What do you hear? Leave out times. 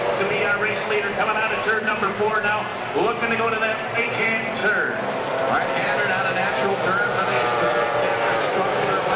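High-revving racing outboard engines of several Formula 1 tunnel-hull powerboats, their pitch rising and falling as the boats race through the turns.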